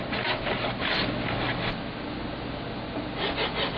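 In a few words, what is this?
hand plane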